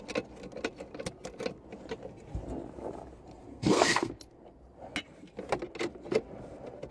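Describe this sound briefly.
A thin sheet-metal cover plate under a car's dashboard being worked loose and pulled out by hand: scattered clicks, taps and light scrapes.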